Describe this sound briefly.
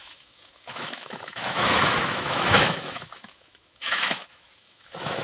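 A hand digging tool scraping and crunching into gritty ground in irregular strokes.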